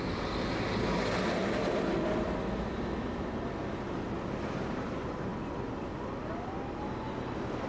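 Road traffic heard from a car standing in a queue: a heavy truck passes close by, its noise swelling loudly about one and a half seconds in and then easing off into a steady traffic hum. Later a faint tone glides up and holds for a few seconds, and there are two short clicks near the end.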